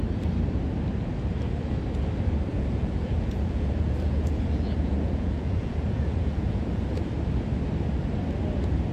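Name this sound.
distant voices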